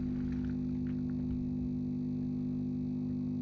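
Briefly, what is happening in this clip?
Steady electrical mains hum, a low buzz made of several steady tones stacked together.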